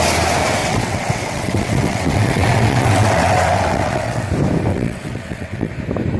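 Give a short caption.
HST diesel train with Class 43 power cars passing close by, a steady diesel engine drone over wheel-on-rail rumble.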